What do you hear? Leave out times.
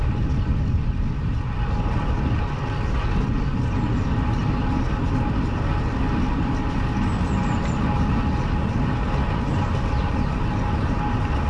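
Bicycle riding uphill on a tarmac lane: a steady low rumble of road vibration and wind on the bike-mounted camera's microphone, with a faint steady whine.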